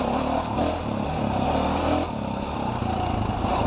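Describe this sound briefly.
Dirt bike engine running as the bike is ridden along a trail, its note rising and falling with the throttle. Its loudness dips briefly a few times.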